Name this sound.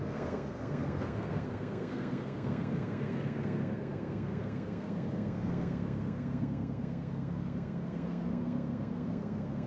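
boat engine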